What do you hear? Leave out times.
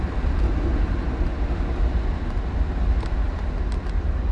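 Steady in-cabin rumble of a Lancia Thema 8.32 driving at cruise: tyre and road noise from a rough road surface, with the car's Ferrari V8 running underneath.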